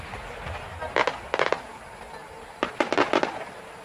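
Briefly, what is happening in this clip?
Aerial firework shells bursting.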